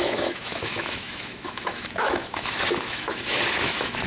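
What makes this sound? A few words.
sewing machine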